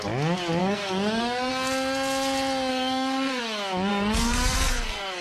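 Chainsaw engine revving: the pitch climbs from a low rev to a high steady scream, holds for about a second and a half, drops, revs up again and then winds down. A burst of rough noise, the loudest moment, comes a little after four seconds in.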